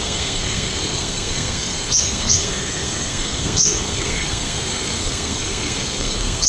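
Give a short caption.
Forest ambience.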